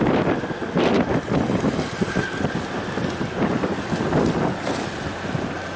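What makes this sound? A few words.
wind noise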